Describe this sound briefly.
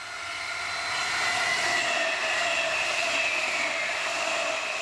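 Munich S-Bahn class 423 electric multiple unit approaching and passing at speed.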